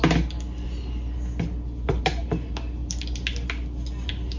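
Lumpia deep-frying in hot oil in a saucepan: irregular crackles and pops from the oil, with a few sharper clicks of metal tongs against the pot, over a low steady hum.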